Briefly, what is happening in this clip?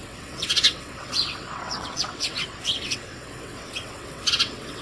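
House sparrows chirping.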